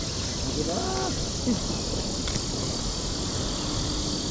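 Steady chorus of insects, an even high-pitched hiss, with a faint voice about a second in and a single sharp click about halfway through.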